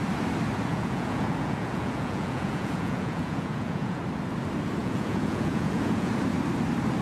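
Steady rushing noise, heaviest in the low range and without any clear tone or rhythm, presented as the sound of Jupiter's south pole, a mostly fictional space sound.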